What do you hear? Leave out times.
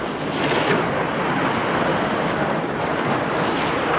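Steady rushing noise from a camera microphone inside a jacket pocket as the wearer walks: fabric rubbing over the microphone, with street sounds underneath.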